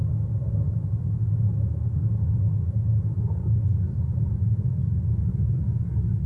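A steady low rumble with no clear events.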